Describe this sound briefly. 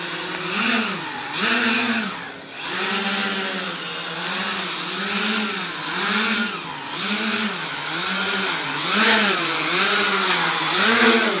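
Small quadcopter's electric motors and propellers buzzing in flight, their pitch wavering up and down constantly, with a steady high whine above.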